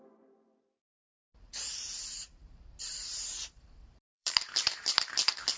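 Aerosol spray-paint can: two short sprays of under a second each, then the can shaken, its mixing ball rattling rapidly for a couple of seconds.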